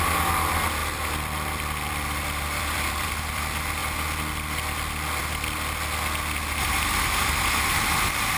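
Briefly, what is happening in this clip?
Great Lakes 2T-1A-2 biplane's four-cylinder Lycoming engine and propeller running at high power in the climb after takeoff, with wind rushing over the outside microphone. The engine note is steady.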